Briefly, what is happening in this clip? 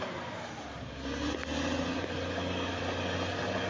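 Caterpillar D6R XL bulldozer's diesel engine running hard, its pitch dropping and climbing again several times as the load and throttle change.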